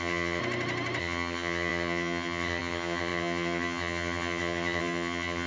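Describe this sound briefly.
A small pencil grinder whining at high speed, mounted in a lathe's tool post, over the steady hum of the lathe with its chuck spinning.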